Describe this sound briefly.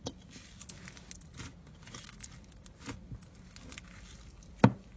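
Thick, air-bubbled slime being pressed, folded and pulled by hand in a metal bowl: squishing and tearing with a steady crackle of popping air pockets.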